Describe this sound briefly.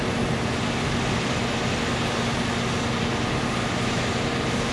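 A vehicle engine idling steadily, an unchanging low hum over a constant background rush.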